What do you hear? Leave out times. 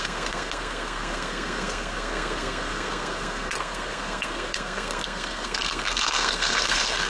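Steady rush of a shallow stream with a few small handling clicks.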